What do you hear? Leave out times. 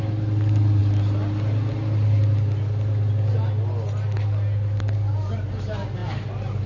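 Steady low rumble of an idling motor vehicle.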